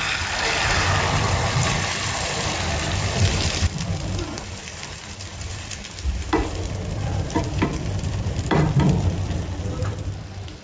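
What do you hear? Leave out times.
Brinjal omelette batter sizzling loudly as it is poured into hot oil in a frying pan, settling into a quieter, steady frying hiss.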